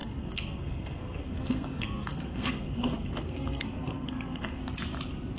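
Chewing and biting of bread rolls, with scattered small clicks and crackles, over a faint steady low hum.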